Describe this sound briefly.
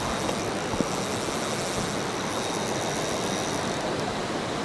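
Steady rushing of creek water pouring over a rapid, an even noise without a break.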